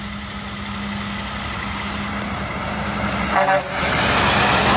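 Diesel semi-truck approaching, its engine drone growing steadily louder as it nears, with a short toot of its horn about three and a half seconds in.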